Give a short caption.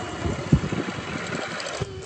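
Electric hand mixer running, its beaters whipping a sugared dark liquid into a light brown foam in a stainless steel bowl.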